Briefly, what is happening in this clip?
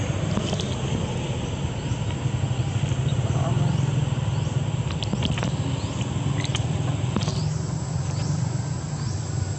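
Outdoor ambience: a steady low rumble like distant engines or traffic.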